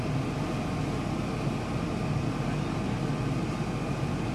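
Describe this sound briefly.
Steady low engine drone with a constant hum from a moored roll-on/roll-off cargo ship, its machinery running at the quay. Faint voices of people come and go underneath.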